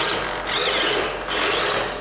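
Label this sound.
servo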